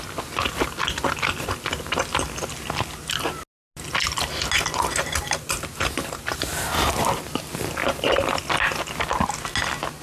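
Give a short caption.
A person eating close to a clip-on microphone: chewing and biting, with many small clicks and crunches.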